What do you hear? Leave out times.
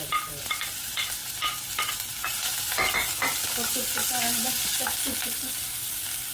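Chopped onions dropped into hot coconut oil in a non-stick pan, starting a sudden steady sizzle.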